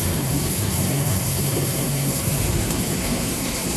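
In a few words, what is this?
hydraulic pump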